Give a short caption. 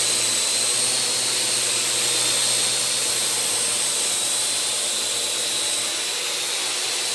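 Parrot AR.Drone 2.0 quadcopter's four electric motors and propellers spinning up with a rising whine at take-off.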